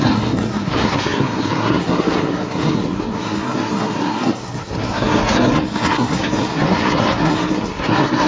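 Wind rushing over the microphone together with the hiss and scrape of snow under a fast downhill descent on skis or board, a steady loud noise with a short lull about halfway through.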